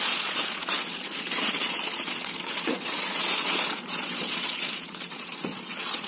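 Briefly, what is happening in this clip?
Clear plastic bag and bubble wrap crinkling and rustling continuously as they are gripped and lifted out of a cardboard box, full of small crackles.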